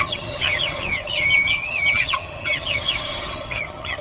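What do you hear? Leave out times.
Backyard chickens clucking and giving many short high-pitched calls.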